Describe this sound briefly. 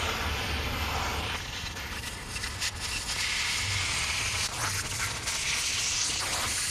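Oxy-fuel cutting torch hissing steadily as it cuts through the steel door of a gun safe around the lock.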